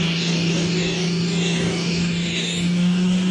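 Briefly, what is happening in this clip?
International Harvester 1066 hot farm pulling tractor's diesel engine under full load, pulling the weight-transfer sled.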